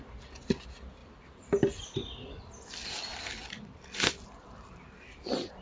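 Handling noises as the top cover of a polystyrene miniplus beehive box is lifted off: a few small knocks and scrapes, then a short hissing rush about two and a half seconds in and two sharp clicks later.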